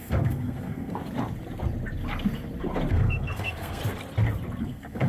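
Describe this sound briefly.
Wind buffeting the microphone in irregular gusts, with water lapping at a small boat drifting with its outboard motor dead.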